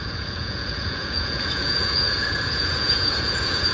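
Steady high-pitched insect chorus droning without a break, over a low background hiss of the recording.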